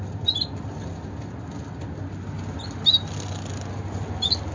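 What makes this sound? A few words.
zebra finch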